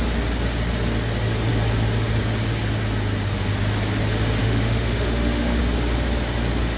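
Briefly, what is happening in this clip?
Cessna 152's four-cylinder Lycoming engine and propeller droning loudly through the cabin in flight, its low tone shifting in pitch a couple of times.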